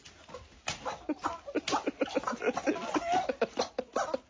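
Rubber screaming-chicken slippers squeaking under quick steps, mixed with rapid laughter, starting about a second in.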